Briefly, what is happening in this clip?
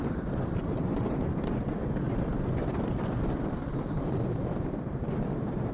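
Steady wind rumble buffeting the microphone of a rider moving at road speed on an electric scooter, whose motor adds little sound of its own.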